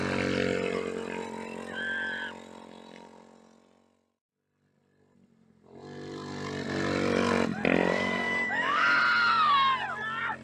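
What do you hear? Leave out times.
Student formula car's 500 cc Royal Enfield single-cylinder engine revving up and falling back in repeated swells as the car slides around on dirt.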